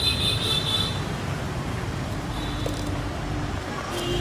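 Road traffic noise: a steady low rumble of passing vehicles, with a few short high-pitched tones, the strongest near the start.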